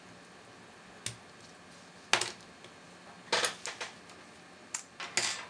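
Brass padlock and steel lock picks being handled: a string of sharp metallic clicks and clinks at uneven intervals, starting a little over half a second in, the loudest about two seconds in.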